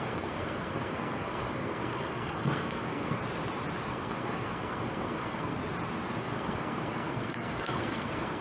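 Crickets chirping in a steady, even pulse, about three chirps a second, over a low hiss of night air. A couple of short clicks stand out, one about two and a half seconds in and one near the end.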